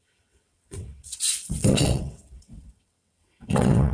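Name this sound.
pipe fittings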